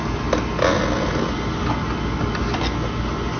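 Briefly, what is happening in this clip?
Plastic clicks and scraping as ink cartridges are pushed into the cartridge slots of an HP DesignJet T120 printer.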